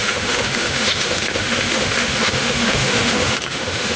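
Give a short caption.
Small farm tractor's diesel engine running steadily under load with a clattering beat as it pulls a disc harrow through dry soil.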